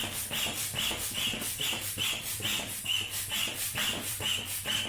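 Foot-operated air pump being pumped at a fast, even rhythm of about three squeaky puffs a second.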